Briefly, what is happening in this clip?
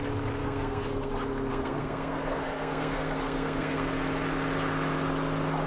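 Boat motor running at a steady pitch.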